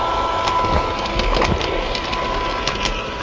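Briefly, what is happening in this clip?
A small garden-railway locomotive running along outdoor track, its wheels clicking irregularly over the rail joints, with a faint steady whine.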